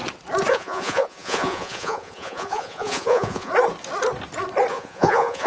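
Hunting dogs barking and yelping, many short calls in quick succession, some overlapping.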